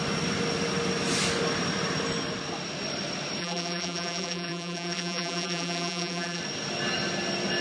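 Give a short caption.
Train cars rolling past at close range, a steady rumble with a high, steady wheel squeal and a few sharp clacks.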